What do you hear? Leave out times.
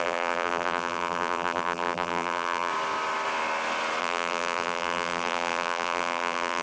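Mercury 90 hp outboard motor running steadily at speed while towing a water skier, under the rush of wind and the churning wake.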